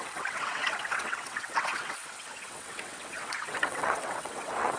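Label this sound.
water splashing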